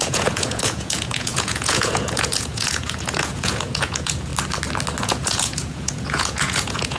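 Crinkly packaging, such as a trading-card wrapper, being handled: a dense, irregular run of small crackles and rustles.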